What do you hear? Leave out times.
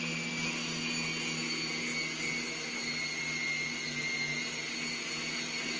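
Philco PHP500 planetary stand mixer beating cake batter, its motor running with a steady whine.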